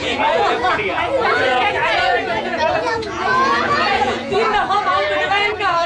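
Chatter of many voices talking over one another, adults and children together, with no single speaker standing out.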